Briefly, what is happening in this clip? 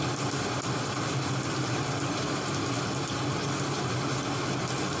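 Ambience track of steady rain mixed with crackling firewood.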